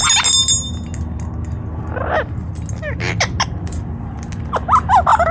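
A small metal bell on a parrot toy clanks and rings at the start, then an Amazon parrot gives short squawks and squeals with sharp clicks in between, bunching into a run of calls near the end.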